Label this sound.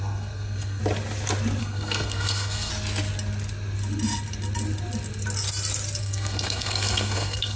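frying oil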